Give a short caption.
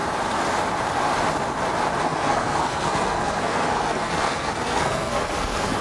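Steady road and wind noise inside a moving car, an even rushing hiss with no breaks.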